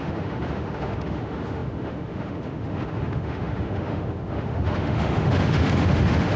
Sound effects > Natural elements and explosions
A dripping pan is set in a appropriated place under a stong wind during low tide. Sounds like open window in car, without motor!